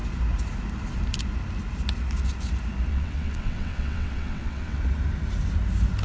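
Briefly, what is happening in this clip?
Steady low rumble inside a car's cabin, with a few faint clicks from a plastic action figure and its clear plastic tray being handled.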